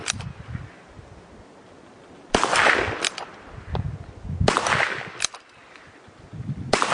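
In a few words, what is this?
revolver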